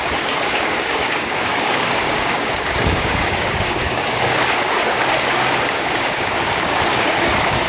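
Hail pelting down in a steady hiss, with many small sharp ticks of hailstones striking.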